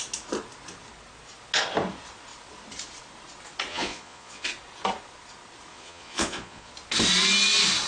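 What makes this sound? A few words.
electric screwdriver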